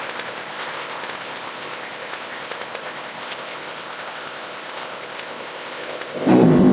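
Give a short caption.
Steady rain falling.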